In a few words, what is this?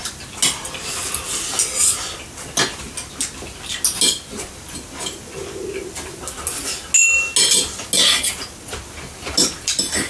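cutlery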